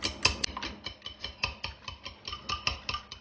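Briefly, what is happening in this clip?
Fork beating eggs in a ceramic bowl.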